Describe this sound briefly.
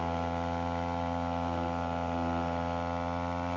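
Kawasaki Ninja 250R parallel-twin engine through a Two Brothers aftermarket exhaust, running at a steady cruise with an even engine note.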